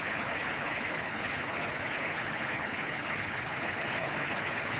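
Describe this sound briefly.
Truck-mounted crane's diesel engine running steadily under load while it holds a Caterpillar road roller aloft on slings.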